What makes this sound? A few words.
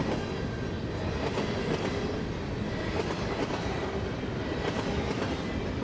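freight train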